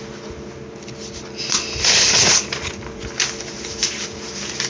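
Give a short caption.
Handling of a coloring book.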